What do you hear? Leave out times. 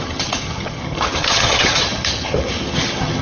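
Maltese dog jumping down from a couch and scurrying off: a run of sharp clicks and scuffles.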